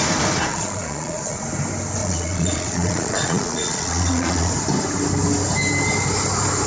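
Cat excavator's diesel engine running under load, a steady low drone that swells again about four seconds in, with a few short knocks and clanks from the machine working.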